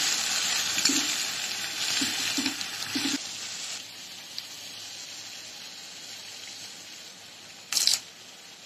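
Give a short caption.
Sliced onions dropped into hot coconut oil sizzling loudly, the hiss settling to a steadier frying sizzle as a spoon stirs and clinks against the pan. After a sudden cut, scattered light clicks of shallot and ginger pieces in a steel bowl.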